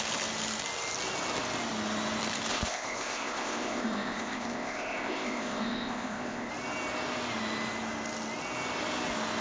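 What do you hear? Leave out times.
Upright vacuum cleaner running on carpet.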